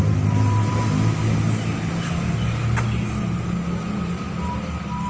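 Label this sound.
wire brush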